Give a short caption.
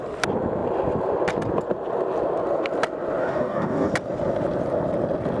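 Skateboard wheels rolling on a concrete car-park deck.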